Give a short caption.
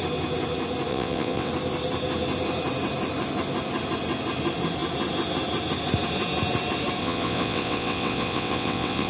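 YaMZ-238 V8 crankshaft, with its flywheel and four bobweights, spinning on the rollers of a dynamic balancing machine at about 400 rpm. This is the first calibration run that measures its imbalance.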